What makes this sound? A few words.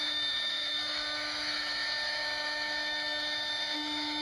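CNC router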